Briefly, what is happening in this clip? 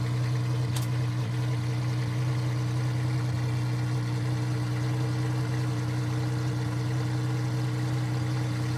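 Apollo Intensa Emozione's V12 engine idling steadily at close range.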